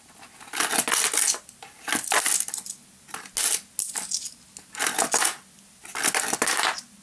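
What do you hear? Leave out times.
Coins dropped one at a time into a homemade cardboard coin-sorting machine, each running down its cardboard ramp and clinking onto the coins already collected in its compartments.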